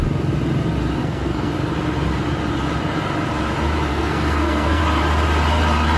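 Hino dump truck's diesel engine running as it drives past close by, with the low rumble growing louder about three and a half seconds in as the truck comes alongside.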